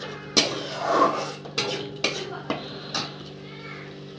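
Spatula scraping and knocking against a kadai while stirring ground masala paste frying in oil, with several sharp knocks in the first three seconds and quieter stirring after. This is the masala being fried down (bhuna) before the dry spices go in.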